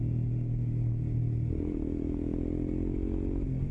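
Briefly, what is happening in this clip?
Suzuki GSX-R125's single-cylinder four-stroke engine, fitted with an aftermarket exhaust, pulling on the move. Its pitch climbs and falls through the bends, with several abrupt drops at gear changes.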